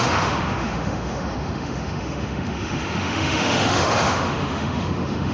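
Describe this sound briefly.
Motorway traffic passing close by: two vehicles go past, each a whoosh of tyre and engine noise that swells and fades.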